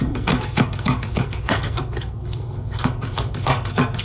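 A deck of tarot cards being shuffled by hand: a run of short, sharp card slaps, irregular, about four a second.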